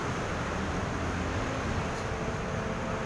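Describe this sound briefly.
Steady roar of city traffic from a busy road, an even noise without breaks.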